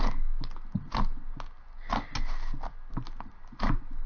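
Thick clay slime being kneaded and squeezed by hand, giving irregular squishes and small sharp pops, roughly two or three a second.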